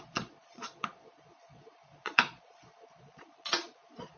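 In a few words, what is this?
knife chopping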